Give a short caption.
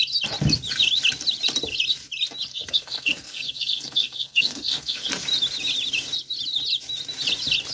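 A flock of young chicks peeping without pause, many high-pitched cheeps overlapping. Scattered light taps and a few dull thumps are mixed in.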